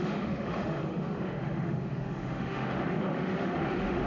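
Dassault Rafale fighter jet in flight, its two Snecma M88 turbofans giving a steady, loud jet roar. Near the end a low steady hum comes in under it.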